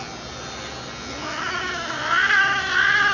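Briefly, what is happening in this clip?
Long-haired mixed-breed domestic cat yowling while it is held and its foreleg fur is clipped.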